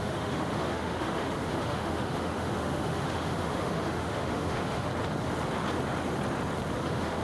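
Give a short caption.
Steady drone of a moving vehicle on the road: an even rush of tyre, engine and wind noise.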